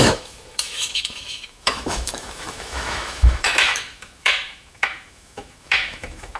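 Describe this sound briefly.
Allen key undoing the corner screws of a Festool MFT/3 table top from underneath: scattered small metal clinks and clicks.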